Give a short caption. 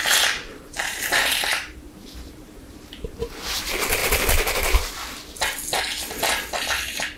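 Aerosol can of shaving foam sprayed into a wooden bowl close to the microphone, in a series of short spurts.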